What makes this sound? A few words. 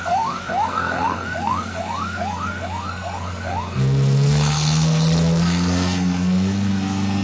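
siren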